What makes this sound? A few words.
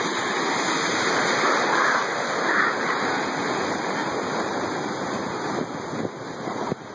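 ocean waves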